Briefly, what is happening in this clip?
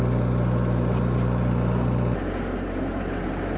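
John Deere tractor diesel engines running steadily while picking and hauling ear corn, heard in several clips that cut abruptly from one to the next.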